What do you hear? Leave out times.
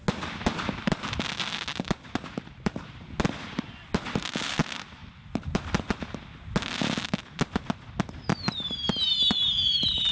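A fireworks display: a rapid, continuous barrage of launches and bursting shells with bangs and pops.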